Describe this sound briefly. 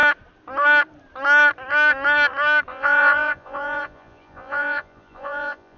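Crowned cranes honking.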